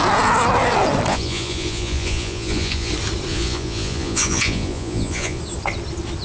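Rustling of the truck awning's fabric cover being pulled open for about two seconds. Then a faint steady buzz, with a few sharp clicks and taps as the awning is set up on its poles.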